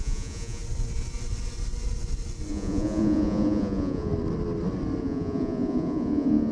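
Onboard sound of racing superbikes at speed: engine and wind noise from a Honda, then, about two and a half seconds in, a Ducati superbike's engine note, clearer and more tonal, easing down in pitch and starting to rise again near the end.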